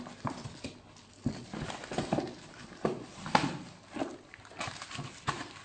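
Cardboard boxes and firecracker packets being handled inside a cardboard carton: scattered light knocks and rustles at an irregular pace.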